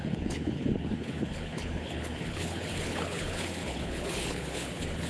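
Steady low outdoor rumble of wind buffeting the microphone, with a couple of faint sharp knocks as a knife works into a durian's husk.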